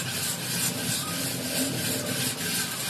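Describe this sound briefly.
Hand chain hoist being hauled.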